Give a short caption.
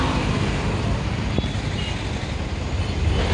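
Street traffic noise with a steady low engine rumble from idling heavy vehicles.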